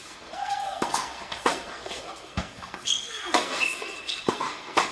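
A tennis rally on a hard court: a string of sharp pops as racquets strike the ball and the ball bounces, about one every half second to a second. Short high squeaks from sneakers on the court come a little past the middle.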